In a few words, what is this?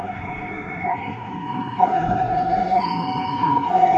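level crossing alarm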